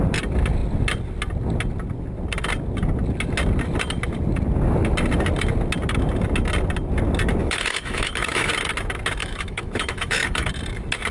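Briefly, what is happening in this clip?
Strong gusting wind buffeting the action camera's microphone.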